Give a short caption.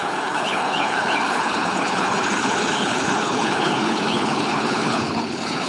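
Diesel road-train tanker truck, a prime mover hauling three tank trailers, driving past with steady engine and tyre noise.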